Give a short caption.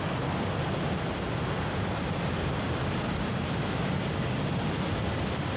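Jet airliner engines running with a steady loud roar.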